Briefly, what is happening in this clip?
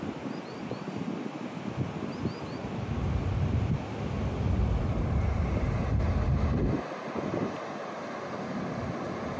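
Rushing water of river rapids, a steady hiss, with wind gusting on the microphone.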